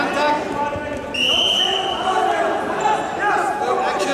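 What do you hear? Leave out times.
Voices calling and talking, echoing in a large sports hall, with occasional thuds. Three short, steady, high whistle-like tones sound.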